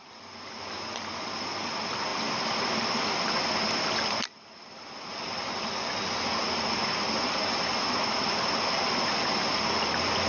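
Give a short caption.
Outdoor waterside ambience.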